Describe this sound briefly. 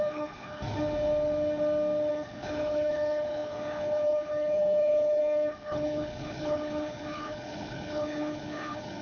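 CNC wood router running: the spindle whines at a steady pitch while the bit carves a relief pattern into a wooden panel, over a hiss of cutting. The whine fades briefly now and then as the cutter moves along its path.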